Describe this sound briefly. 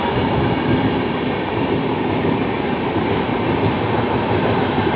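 Express passenger train with LHB coaches running through at full speed: a loud, steady rumble and rattle of wheels and coaches on the track.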